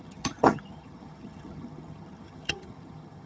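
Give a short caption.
Sharp metal knocks from the just-removed steel core plug and screwdriver being handled against the cast-iron block.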